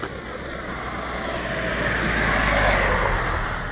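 A car driving past: engine hum and tyre noise on asphalt build to a peak about three seconds in, then fade away.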